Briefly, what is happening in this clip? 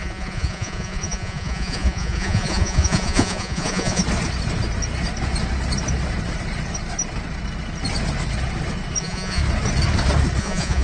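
Jeep's engine running as it drives along a rough road, heard from inside the cabin, with frequent small knocks and rattles over the bumps.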